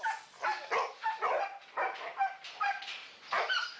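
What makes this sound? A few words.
dog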